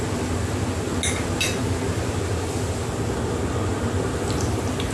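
A steady low hum, with two light clinks of a steel knife and fork against a glass plate a little over a second in.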